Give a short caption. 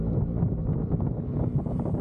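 Motorcycle engine running at steady revs while riding, with wind noise on the microphone.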